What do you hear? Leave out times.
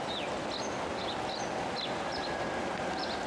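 Small birds chirping rapidly and repeatedly.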